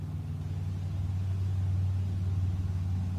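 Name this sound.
engine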